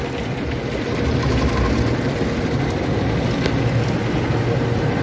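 Tommy tunnel car wash equipment heard from inside the car's cabin: a steady rumble and hiss as water and foam spray onto the windshield.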